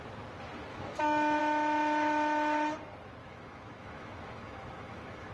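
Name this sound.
train horn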